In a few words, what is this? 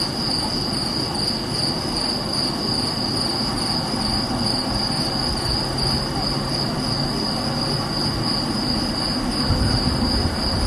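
cricket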